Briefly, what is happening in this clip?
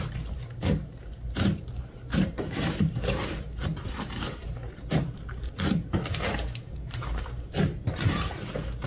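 Slime being squeezed and stretched by hand, with a quick irregular run of sticky pops and crackles as air pockets in it burst; a few pops are much louder than the rest.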